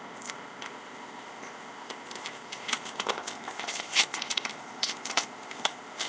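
Plastic LEGO pieces being handled and fitted together: a run of sharp, irregular clicks and rattles that starts about two seconds in.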